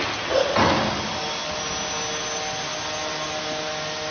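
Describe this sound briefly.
Löwer FA4S polishing and finish-sanding machine.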